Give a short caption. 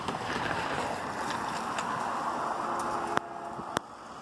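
Wind buffeting the microphone, a rushing noise that swells and eases.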